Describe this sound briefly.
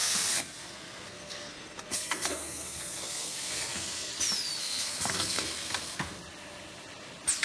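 Semi-automatic kitchen towel roll packing machine running through its repeating wrapping cycle.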